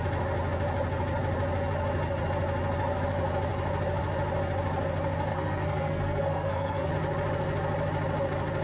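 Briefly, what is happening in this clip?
Indesit front-loading washing machine spinning its drum at speed, running noisily with a steady hum and a fine rattling vibration.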